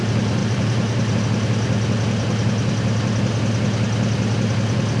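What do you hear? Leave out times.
Truck engine idling steadily, an even low hum that never changes in pitch or level.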